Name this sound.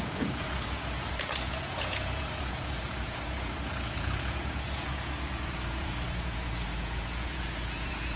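engine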